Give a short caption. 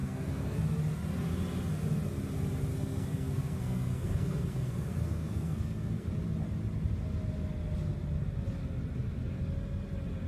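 Dennis Dart SLF bus's diesel engine and Allison automatic gearbox under way, heard from inside the saloon.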